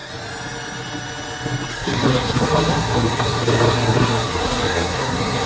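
Cordless drill running, its twist bit drilling into a galvanized steel EMT pipe. The motor's whine starts at once and grows louder, with a higher note added, about one and a half seconds in as the bit bites into the metal.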